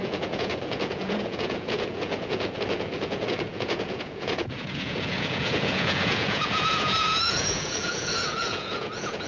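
A passenger train's coaches running past at speed, their wheels clattering rhythmically over the rail joints. About six and a half seconds in, a high wavering tone sounds for about two seconds over the clatter.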